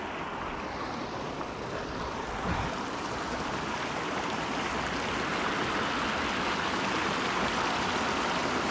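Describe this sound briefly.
Creek water rushing over rocks in small rapids: a steady rush that grows louder as the camera nears the water.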